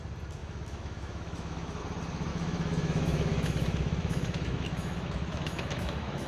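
Small engine of a diesel-outline 7¼-inch gauge ride-on miniature locomotive running as it passes close by pulling a passenger train. It grows loudest about halfway through, then stays steady as the riding cars go by.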